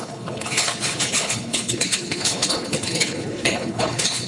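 Clinking and clattering of china: square plates set down on a counter and a spoon tapping and scraping against a small ceramic bowl as food is plated, several sharp clinks a second.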